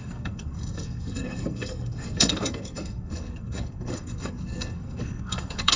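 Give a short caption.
Metal clicks and clinks as a sharpened rotary mower blade and its bolts are fitted back onto the blade holder by hand.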